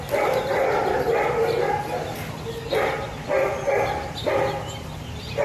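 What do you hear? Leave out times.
Dogs barking in short, rapid runs over a steady low hum.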